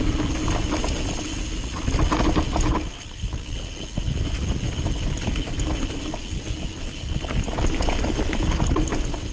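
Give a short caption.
Trek Fuel EX full-suspension mountain bike riding fast down dirt singletrack, heard from a camera on the bike or rider. Wind rumbles on the microphone and the tyres rumble over dirt and roots, with the bike rattling and knocking over bumps.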